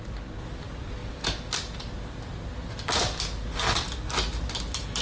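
A knife cutting into a frozen, white-chocolate-coated mango yogurt bite on a small board: two sharp clicks about a second in, then a quick run of clicks from about two and a half seconds in.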